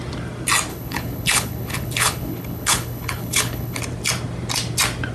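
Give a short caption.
Adhesive dust-absorber sticker dabbed repeatedly onto an iPhone's glass screen to lift dust.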